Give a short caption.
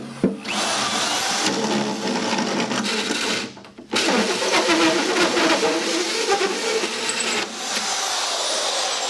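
Corded electric drill driving a 4-inch carbide-tipped hole saw through a boat seat base panel.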